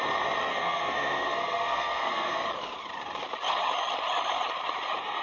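Brushless electric motor and drivetrain of a ZD Racing Pirates 2 RC car whining at speed. The whine falls in pitch and softens about halfway through as the throttle eases, then climbs again near the end.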